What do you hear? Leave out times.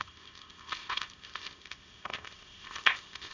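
Padded mailer envelope and plastic toy packaging crinkling and rustling as they are handled, in irregular short bursts.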